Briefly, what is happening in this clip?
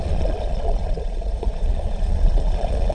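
Underwater ambience heard through a camera's waterproof housing.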